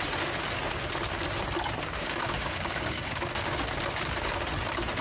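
Rain pattering on a van's metal roof, heard from inside as a steady hiss scattered with irregular light ticks of drops.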